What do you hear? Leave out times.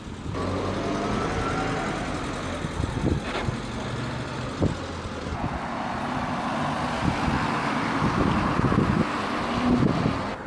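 Street ambience with road traffic running steadily.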